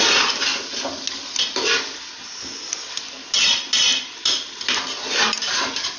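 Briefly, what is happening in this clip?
Metal spatula scraping and clinking against an aluminium pressure cooker as chicken pieces with curry leaves and garam masala are stirred and fried in oil, with a light sizzle underneath.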